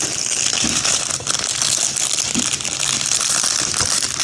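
Thin clear plastic bag crinkling continuously as it is handled, with a few light knocks.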